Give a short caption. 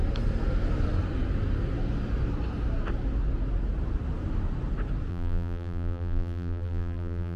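Steady city road traffic: the continuous rumble of cars passing.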